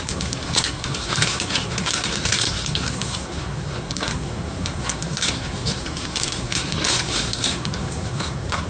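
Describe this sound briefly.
Sticker sheets and paper crinkling and rustling in irregular crackly bursts as stickers are peeled off their backing and handled.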